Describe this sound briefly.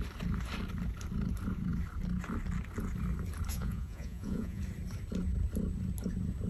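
Grey British Shorthair mother cat purring faintly as she nurses her newborn kittens: a low, pulsing rumble, with a few small clicks over it.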